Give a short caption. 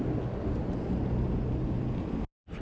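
Steady rumble of city road traffic heard while riding, with a few light clicks.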